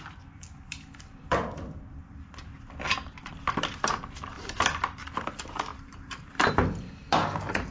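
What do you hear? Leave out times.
Plastic engine cover of a Honda mower engine being unclipped and lifted off by hand: irregular sharp clicks, knocks and rattles of plastic and small parts.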